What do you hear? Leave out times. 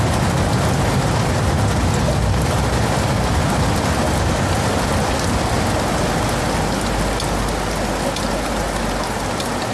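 Heavy rain pouring onto hard wet ground: a steady hiss with close splashing drops.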